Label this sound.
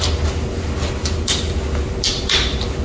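clicks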